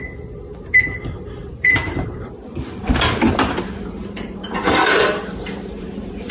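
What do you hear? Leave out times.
Electric oven's control panel beeping as its keypad is pressed.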